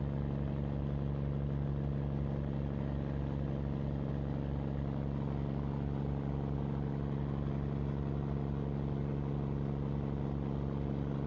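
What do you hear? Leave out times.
Fishing boat's engine running at a steady pitch under load while towing, a loud even drone that does not change.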